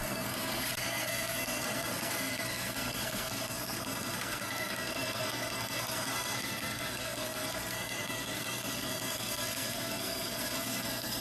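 Bandsaw running steadily: a level motor hum with the whir of the moving blade.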